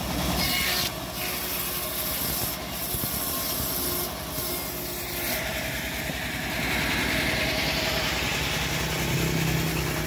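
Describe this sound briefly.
Homemade bandsaw mill running, its engine chugging steadily while the band blade rips teak boards fed through by hand.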